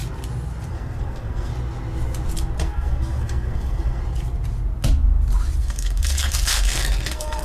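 Pokémon trading cards and a foil booster-pack wrapper being handled: rustling with a couple of sharp snaps, then louder crinkling of the foil near the end.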